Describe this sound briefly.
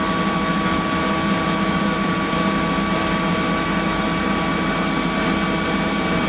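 Mi-2 helicopter's GTD-350 turboshaft engine running steadily after start, heard from the cockpit.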